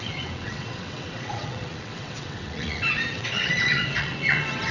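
A flock of caged cockatiels chirping and squawking over a low background rumble. The calls turn busy and overlapping about three seconds in.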